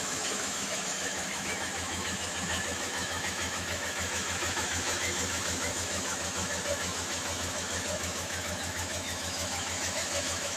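A 24-inch atta chakki (stone flour mill) running, driven through a flat belt by a 10 HP electric motor: a steady mechanical running sound with a fast, even low throb and a high hiss.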